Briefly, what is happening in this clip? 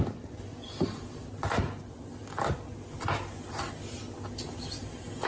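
Chef's knife chopping a green bell pepper on a cutting board.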